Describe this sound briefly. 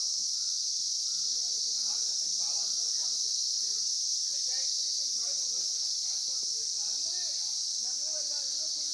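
A steady, high-pitched insect chorus, like crickets, runs unbroken throughout. Faint voices are heard talking in the background now and then.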